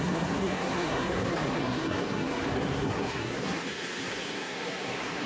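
A train rolling past on the rails with wheel clatter: the CP 2816 'Empress' steam excursion train. The rumble is steady and eases a little about two-thirds of the way through.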